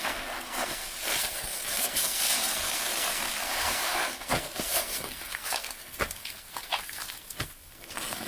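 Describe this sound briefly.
Large soft yellow car sponge full of dish-soap suds squeezed and released by hand, again and again: wet squelching in swells, with dense crackling and popping of the foam.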